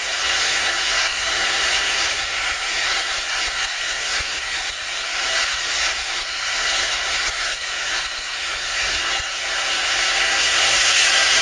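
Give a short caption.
Cellar pump motor running with a steady whine and a faint pulsing rhythm.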